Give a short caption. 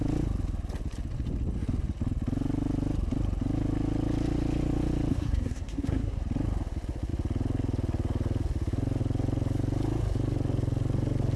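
Husqvarna FE 450 enduro motorcycle's single-cylinder four-stroke engine running under way off-road, picked up close by a bike-mounted camera, with frequent knocks and clatter from the bike over rough ground.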